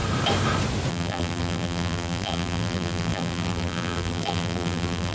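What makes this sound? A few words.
grandfather clock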